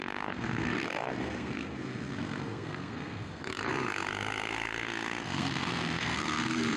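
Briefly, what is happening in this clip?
Small four-stroke dirt bike engines revving hard and easing off again and again as the bikes race past and take jumps, the pitch rising and falling throughout.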